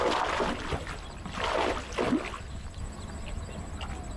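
Splashing and sloshing of shallow pond water, in two bursts about a second apart, as the water is disturbed by hand at the edge.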